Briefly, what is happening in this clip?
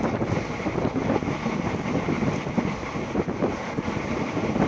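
Indian Railways passenger train running at speed, heard from an open window: a steady rumble and rattling clatter of the wheels over the rails.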